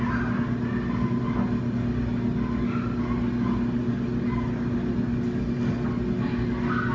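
Steady low machine hum, with faint short high tones scattered through it at irregular moments.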